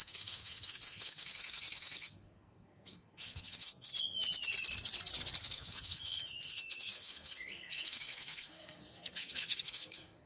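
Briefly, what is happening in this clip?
Caged sunbird (kolibri sogon) singing loudly and continuously: long runs of rapid, high, chattering chirps with occasional falling whistled notes, broken by a few short pauses.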